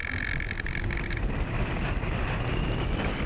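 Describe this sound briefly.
Heavy wind buffeting the onboard camera microphone of an Art-Tech Diamond 2500 electric RC glider in flight. A faint high whine, the electric motor's, rises and falls in pitch now and then.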